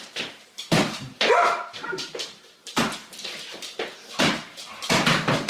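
Dog barking several times over repeated sharp thuds and cracks of a wall being kicked and struck, with plaster breaking.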